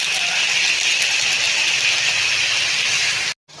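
Chicken pieces frying in hot oil in a wok: a steady sizzling hiss with fine crackles, which cuts off abruptly near the end.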